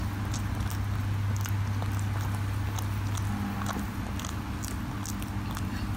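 Mother cat licking and chewing at her newborn kitten, cleaning the birth membrane off: irregular wet clicks and smacks from her tongue and mouth. A steady low hum runs underneath, and a second steady tone joins about halfway through.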